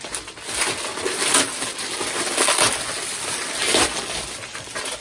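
Tattoo machine packaging being opened and handled: low rustling with three sharp clicks about one and a half, three and four seconds in, the middle one the loudest.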